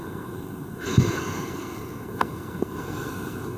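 A man breathing out audibly through the nose, about a second in, with a fainter breath later, in a small quiet room. A single sharp click in the middle is the loudest sound.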